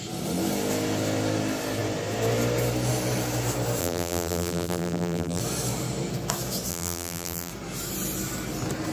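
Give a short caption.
An engine running.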